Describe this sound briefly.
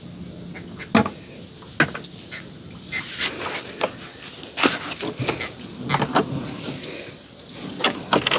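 Gill net being hauled aboard a small boat: a few sharp knocks.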